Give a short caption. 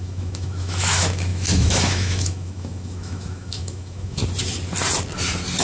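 Paper posters being handled and turned over, rustling in a few short bursts.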